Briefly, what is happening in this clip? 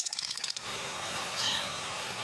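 Lovebirds chirping in short scattered bouts over a steady background hum.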